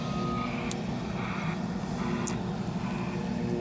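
Steady low mechanical hum, engine-like, with a short faint tone near the start and a couple of faint ticks.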